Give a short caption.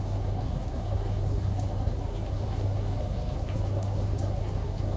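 Washing machine droning with a low hum that swells and fades slowly, layered with the steady rush of a running shower and faint ticks of rain.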